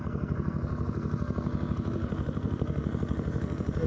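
An engine running steadily at idle, with a rapid, even pulse.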